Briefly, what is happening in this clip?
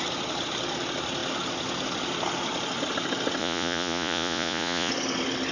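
Fire engine's engine running at a steady pitch, driving its water pump for the hose lines.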